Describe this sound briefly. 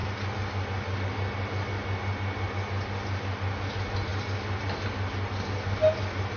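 Wok cooking on a gas burner: a steady low hum under a soft even hiss as glutinous rice and giblets are stirred in a stainless steel wok.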